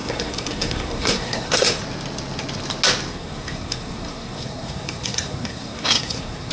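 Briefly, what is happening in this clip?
Irregular plastic clicks and knocks as wiring plugs are pulled from the circuit boards of a Sony CFS-W600 cassette boombox and a board is lifted out.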